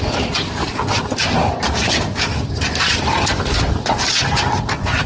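Irregular scuffs and rustles, about one or two a second: a person and a large dog moving about on paving stones right beside the microphone.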